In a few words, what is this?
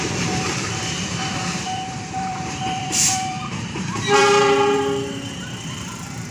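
train horn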